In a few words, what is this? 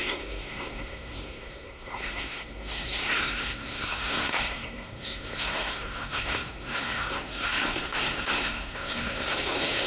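insects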